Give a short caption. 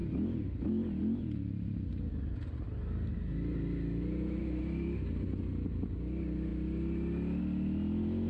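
KTM 950 Super Enduro's V-twin engine running under way.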